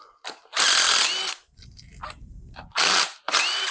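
Power tool with a socket on an extension undoing the camshaft bearing cap bolts on a Vauxhall C20LET 16-valve cylinder head. It runs in short spurts: the longest about a second in, two shorter ones near the end, with a low rumble between them.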